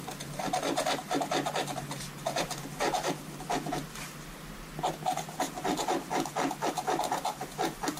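Wooden scratch stylus scraping the black coating of a scratch-art page in rapid short strokes, faint, in runs with a brief pause near the middle.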